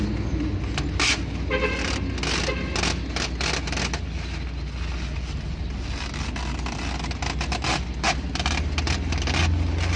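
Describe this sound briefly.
A hand spray bottle squirting soapy water in several short spritzes, among the crinkling and scraping of old window tint film being peeled off the glass. A steady low hum runs underneath.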